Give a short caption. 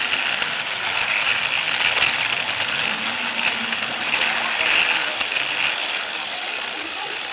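Motorized toy train running on plastic track, heard close up from on board: its small electric motor and gears whirring with a steady rattle, with many small clicks along the way.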